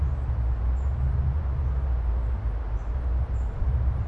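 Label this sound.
insects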